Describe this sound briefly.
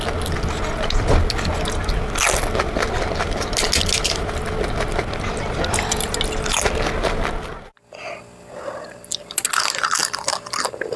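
Close-miked crunching and chewing of pani puri (golgappa): crisp fried puri shells cracking between the teeth in sharp, irregular bites.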